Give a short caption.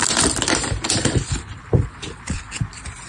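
Thin foil pack wrapper rustling and trading cards being slid out and shuffled by hand.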